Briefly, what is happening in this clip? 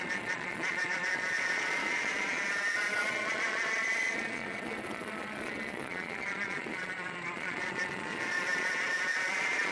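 100cc two-stroke kart engine at racing speed, its pitch climbing and falling with the throttle.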